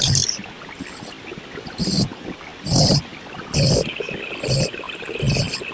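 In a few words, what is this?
colour pencil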